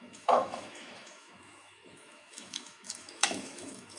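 A metal spoon spreading wet stewed cabbage in tomato sauce over the bottom of a glass casserole dish: a soft wet plop about half a second in, then a few light clicks of the spoon against the glass, the sharpest near the end.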